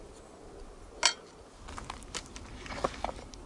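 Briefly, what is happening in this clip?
Metal cutlery and a wooden plate knocking and clinking on a wooden plank table.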